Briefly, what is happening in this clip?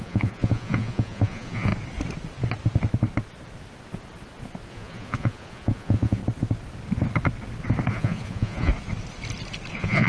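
Fly reel being wound in by hand while playing a salmon, with irregular clicks and low knocks of handling close to the camera.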